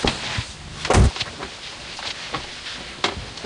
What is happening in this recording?
Own recording of actually getting out of the car made with an Olympus DS50 recorder, combined with the sound of opening and closing the door from Akai samples.
Car-Door, Door, Getting-Out, Car